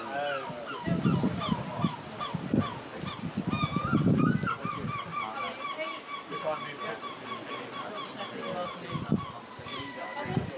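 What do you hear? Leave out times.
Birds calling in a fast, continuous chatter of short, falling notes.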